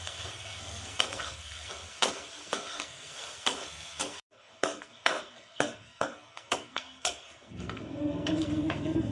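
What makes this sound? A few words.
frying pan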